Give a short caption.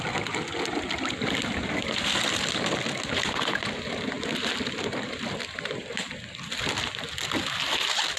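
A wire-mesh fish trap is hauled out of a ditch.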